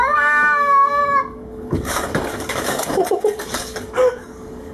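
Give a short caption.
Domestic cat giving two long, drawn-out threatening yowls, a territorial caterwaul at an intruding cat, with a clatter of vertical blinds and glass in between as it rears up against the door.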